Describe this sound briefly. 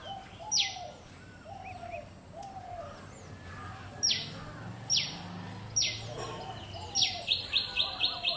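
Several birds calling.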